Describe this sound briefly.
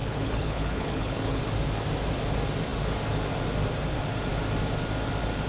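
Pratt & Whitney PT6 turboprop engines running steadily on a ground run, heard from inside the cockpit: a dense, even rumble and hiss with a faint steady high whine.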